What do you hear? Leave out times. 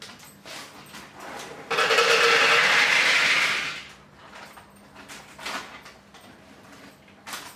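Kitchen handling sounds: scattered clicks and knocks of plastic jars and lids on a counter.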